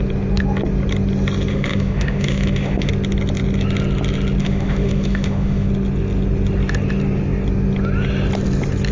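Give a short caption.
Espresso machine pump humming steadily while the shot pours from the portafilter into a ceramic cup, with a few sharp ticks scattered through it.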